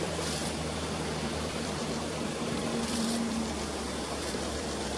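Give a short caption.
Steady low motor hum under an even hiss.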